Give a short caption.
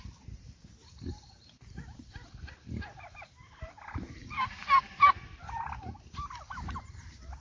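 Farm poultry calling.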